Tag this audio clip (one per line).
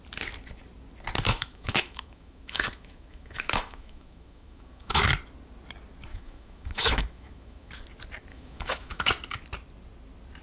creak
foley
handle
mask
rubber
silicone
slip
squeak
stretch
water